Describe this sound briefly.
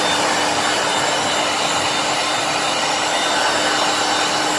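Handheld hot air gun switched on with a click, its fan spinning up to a steady rush of blowing air over a motor hum, heating a phone's glued glass back to soften the adhesive.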